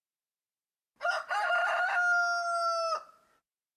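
A rooster crowing once: a cock-a-doodle-doo that starts about a second in and ends in a long held note, cutting off about three seconds in.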